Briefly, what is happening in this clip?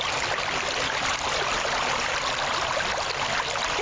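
Steady, even rushing noise like a flowing stream, holding at one level throughout with no distinct events.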